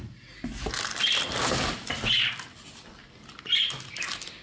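Plastic washer parts being handled: scattered clicks and rubbing, with short high squeaks about once a second.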